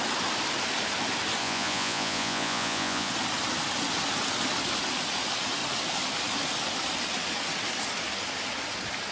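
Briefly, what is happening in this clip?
Small mountain stream splashing and flowing steadily, a continuous even rush of water.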